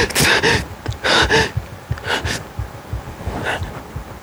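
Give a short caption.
A man's faint breathy gasps and sighs.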